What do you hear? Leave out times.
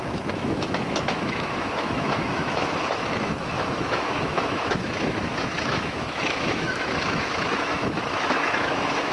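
A heritage BR diesel-hydraulic locomotive hauling a train under power, heard from an open coach window behind it: a steady engine drone over the clicking of wheels on rail joints and the rush of the moving train.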